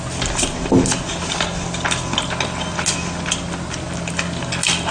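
Chewing a mouthful of sushi close to the microphone: irregular soft, wet clicks and smacks from the mouth, with one low thud about a second in.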